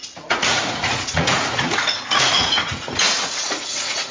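A room being smashed up: repeated crashes and clattering of thrown objects, with clinking and breaking glass.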